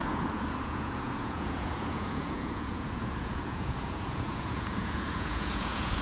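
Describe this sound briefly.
Steady road traffic noise: engines running and tyres on the road.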